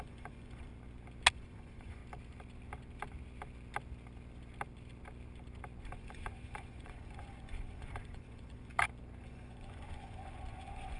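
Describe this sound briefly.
Mountain bike ridden over a rough forest trail: a steady low rumble with frequent small clicks and rattles, and four loud sharp knocks spread through.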